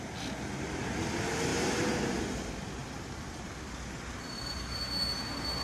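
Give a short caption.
Road traffic passing on a street: vehicles swell up and fade away.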